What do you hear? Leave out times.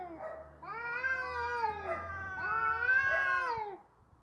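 Two cats yowling at each other in a face-off, the threat calls that come before a fight.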